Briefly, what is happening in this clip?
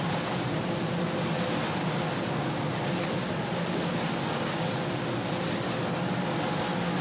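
Diesel engines of a Viking sportfishing yacht running steadily at cruising speed, a constant low drone, under a continuous rush of wind and water noise from the hull cutting through chop.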